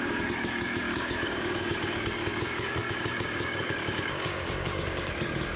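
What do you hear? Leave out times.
Honda CR250R's freshly rebuilt 250 cc two-stroke single-cylinder engine running, with a rapid popping exhaust beat.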